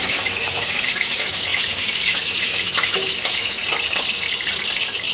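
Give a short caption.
Oil sizzling steadily as it heats in a kadai on the stove, with a few light clinks of onion, garlic and ginger pieces dropping into a steel mixer-grinder jar.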